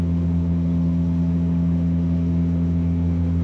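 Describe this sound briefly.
Steady cabin drone of a Dash 8 Q400's turboprops: a loud low propeller hum with evenly spaced overtones.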